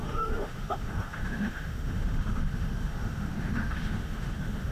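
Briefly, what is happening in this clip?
Kayak paddles splashing through the sea in irregular strokes, with water washing against a tandem sit-on-top kayak's hull, over a steady low rumble of wind on the microphone.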